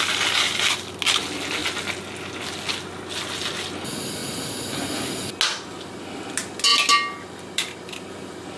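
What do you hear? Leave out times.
A run of short kitchen clips: jjajang ramyeon noodles sizzling in a wok as dark sauce is poured from a packet, with clinks of metal utensils against the pan.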